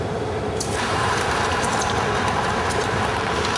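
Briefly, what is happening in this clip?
Steady roar of glassblowing hot-shop furnaces and burners.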